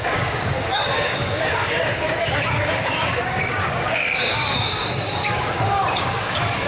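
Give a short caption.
Basketballs bouncing on a hardwood gym floor amid a steady babble of many voices, echoing in a large hall.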